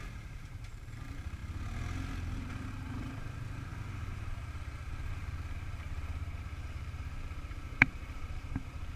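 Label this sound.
ATV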